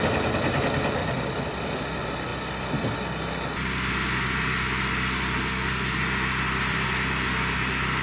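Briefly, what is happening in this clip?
The petrol engine of an Arpal trailer-mounted wood chipper runs steadily.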